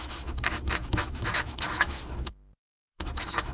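Fountain pen nib scratching over paper in quick irregular strokes as a signature is written. It stops dead for about half a second around two and a half seconds in, then goes on.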